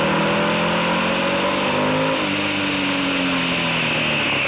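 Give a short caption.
Motorcycle engine heard from the riding position, pulling through the bends.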